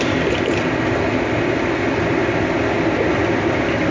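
Steady low background hiss and hum of room tone, with a few faint light clicks in the first second.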